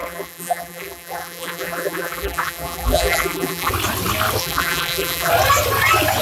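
Water splashing from a dense crowd of carp jostling at the surface for food, getting louder about three seconds in.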